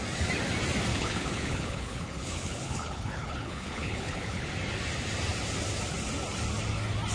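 Steady beach ambience: surf washing on the shore under a low rumble, with scattered chatter from beachgoers.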